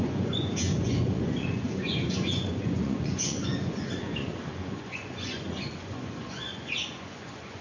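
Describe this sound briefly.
Rolling thunder.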